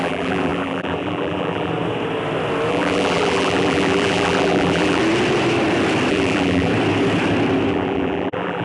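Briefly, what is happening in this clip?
A pack of winged 358 sprint cars racing on a dirt oval, their 358-cubic-inch V8 engines running at full throttle in overlapping, shifting pitches. The sound swells and eases several times as the cars pass.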